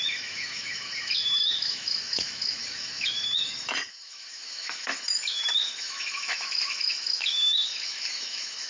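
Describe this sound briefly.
Steady chorus of insects chirping in a continuous high pulsing trill.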